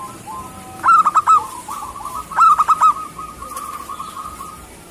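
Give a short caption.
Zebra dove singing: a soft rolling coo runs on and off, broken again and again by louder accented coo phrases that come in twos and threes.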